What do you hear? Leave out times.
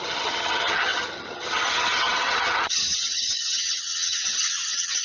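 Turning tool cutting into a spinning wood blank on a Grizzly G0800 wood lathe.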